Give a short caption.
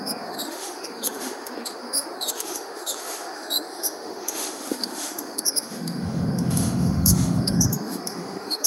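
Outdoor marsh ambience: small birds chirping in quick, irregular high notes over a steady thin high whine and a soft wash of water.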